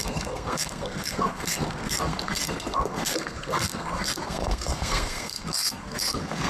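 A spinning reel being cranked to retrieve a lure: a run of uneven clicks, two or three a second.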